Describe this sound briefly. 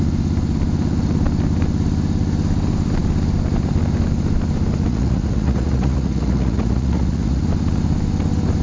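Motorcycle engine running with a steady note while riding at road speed, with wind and road hiss over it.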